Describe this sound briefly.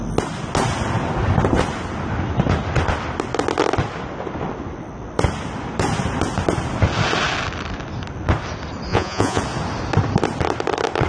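Aerial fireworks display: firework shells bursting one after another, a run of sharp bangs, often several in quick succession.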